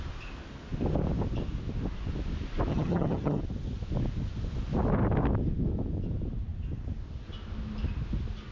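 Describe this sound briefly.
Wind buffeting the microphone in gusts, a low rumble that swells and fades.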